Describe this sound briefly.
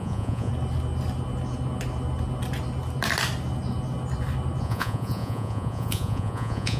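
Hard plastic toys clicking and clacking as they are handled and set down: a handful of sharp, short knocks.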